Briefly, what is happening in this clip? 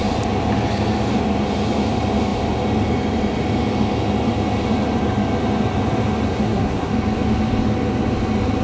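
Chinese diesel air heater running steadily at full burn, its combustion fan whirring with the burner going, blowing warm air.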